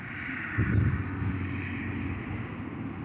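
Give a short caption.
Low wind rumble on the microphone.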